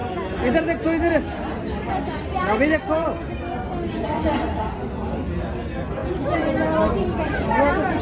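Several people talking over one another: lively, overlapping group chatter with no single clear voice.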